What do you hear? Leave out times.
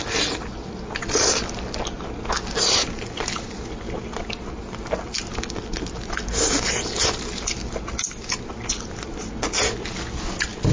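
Close-up eating sounds: teeth biting and tearing braised pork off the bone, with wet chewing and smacking in many short crackles, and the crinkle of disposable plastic gloves.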